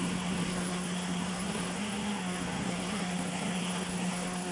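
Diesel engine of a generator set running at a steady speed: an even, unchanging drone with a constant hum.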